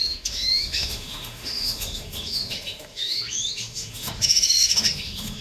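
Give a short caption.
Many caged canaries and finches chirping and singing at once, a dense overlapping chorus of short calls and rapid trills with no pause.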